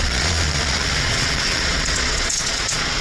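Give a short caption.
Rustling and handling noise of a diamond painting canvas and its packaging.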